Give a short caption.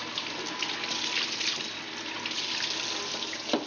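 Kitchen faucet running steadily into a stainless steel sink.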